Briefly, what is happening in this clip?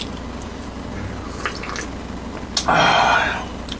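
A man eating: a few small chewing clicks and smacks.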